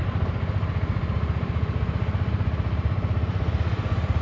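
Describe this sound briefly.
Auto-rickshaw's small engine running steadily while driving in traffic, heard from inside the open cabin with road noise.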